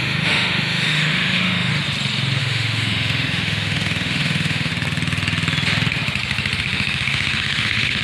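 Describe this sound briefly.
Sears Suburban riding mower's 12 hp Briggs & Stratton engine running under way as the mower is driven across rough ground.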